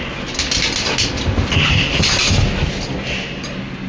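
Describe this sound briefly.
A dog scrambling about chasing a laser pointer dot, with scattered clicks and scrabbling, mixed with rustling handling noise on the phone microphone.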